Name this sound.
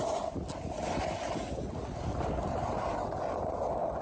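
skis on snow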